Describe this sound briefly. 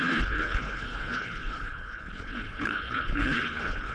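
Single-cylinder four-stroke engine of a 2015 KTM 350 XCF-W dirt bike being ridden hard, its revs rising and falling again and again, with scattered knocks and clatter from the bike over rough ground.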